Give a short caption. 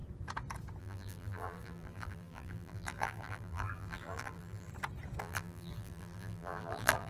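Light, scattered metallic clicks and taps of a socket on an extension being turned by hand on the ignition coil's bolts.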